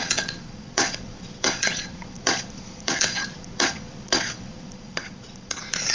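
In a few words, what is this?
spoon and bowl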